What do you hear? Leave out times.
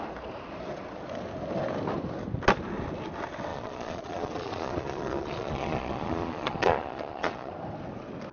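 Skateboard wheels rolling over concrete and stone paving, the rumble swelling and fading as the board speeds up and slows. Sharp cracks of the board striking the ground cut through it about half a dozen times.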